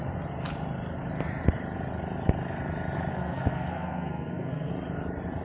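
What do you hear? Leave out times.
Steady low engine hum, with a handful of short, sharp clicks spread through it.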